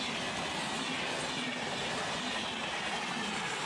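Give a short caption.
WAP-4 electric locomotive and its passenger train passing at speed.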